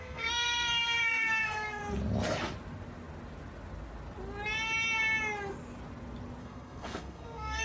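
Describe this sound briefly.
Orange tabby kitten meowing.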